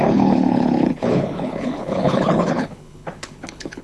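A man's loud, rasping snoring in two long breaths, stopping about three seconds in. It is followed by a quick, irregular run of sharp clicks.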